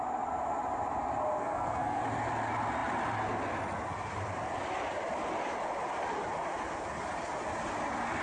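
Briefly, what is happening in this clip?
High Speed Train (InterCity 125 with Class 43 diesel power cars) passing non-stop at speed: a steady, loud rush of wheels on rail as the coaches go by.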